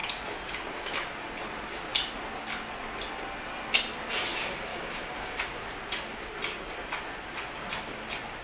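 Fingers picking off curly lettuce leaves and bits from a mound of rice on a food tray: faint, scattered small clicks and soft rustles, with a brief crinkly rustle about three and a half seconds in.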